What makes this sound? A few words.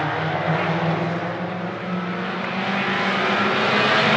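race car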